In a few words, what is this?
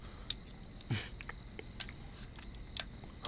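chopsticks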